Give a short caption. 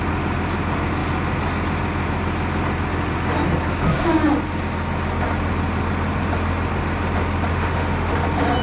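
Large diesel engine of harvest farm machinery running steadily, a constant low drone.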